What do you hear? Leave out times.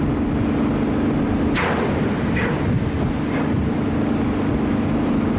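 Steady machinery hum with wind noise as an underwater charge is detonated beside a naval minehunter.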